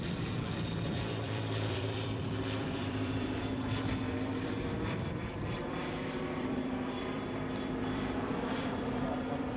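Single-engine propeller light aircraft flying overhead: a steady engine and propeller drone whose tone shifts about halfway through.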